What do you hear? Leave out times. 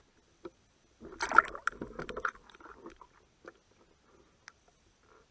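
Water noise picked up by a camera in an underwater housing: scattered small clicks and knocks.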